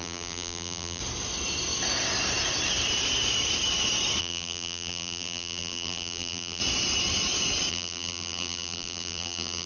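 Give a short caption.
N700S series Shinkansen train rolling slowly into the station as it brakes to a stop: a low rumble of wheels on rail under a steady high squeal.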